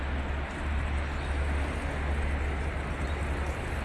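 Steady outdoor background noise: a low rumble with an even hiss over it, with no distinct event.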